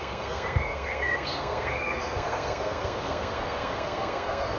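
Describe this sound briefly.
Distant diesel train approaching on the line, a steady low rumble and hum.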